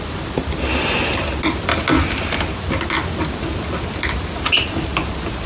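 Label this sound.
hand tool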